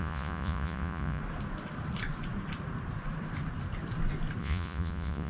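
Red fox eating from a bowl: irregular chewing and crunching of its food, with small clicks, a couple of them louder about three and a half and four and a half seconds in.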